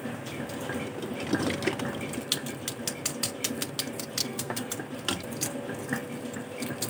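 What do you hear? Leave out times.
Boiled eggs being cracked against a stainless steel bowl and against each other.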